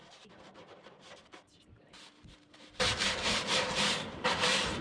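Hand scrubbing of a gas grill's greasy, degreaser-coated metal firebox with a handheld scrubber, loosening baked-on grease buildup. Faint rubbing at first, then loud back-and-forth scrubbing strokes from about three seconds in.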